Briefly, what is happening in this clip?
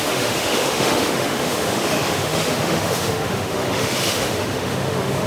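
Powerboat engines running over the wash of waves and surf, with wind buffeting the microphone.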